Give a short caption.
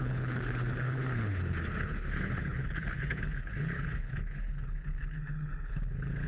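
Small engine of a kids' four-wheeler ATV running, first at a steady idle with a few clicks and knocks.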